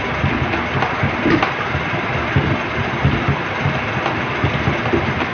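Small irregular clicks and knocks of a plastic action-camera chin mount being handled and fitted on a motorcycle helmet, over a steady background hiss.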